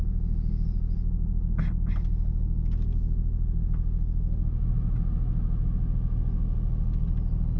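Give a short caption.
Jaguar XF 3.0-litre twin-turbo V6 diesel idling steadily just after a cold start, warming up so the oil can circulate, heard from inside the cabin.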